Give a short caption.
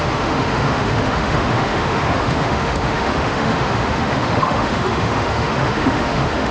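Mountain stream rushing and splashing steadily over rocks close by.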